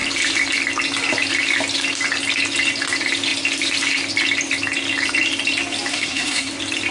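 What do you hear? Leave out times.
Batter-coated fish pieces sizzling and crackling in hot oil on a flat iron dosa griddle, a continuous dense spatter of tiny pops. A steady low hum runs under it.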